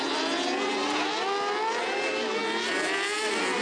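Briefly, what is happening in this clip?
Several kartcross buggies racing on a dirt track, their high-revving motorcycle engines rising and falling in pitch as they accelerate, shift and brake into corners.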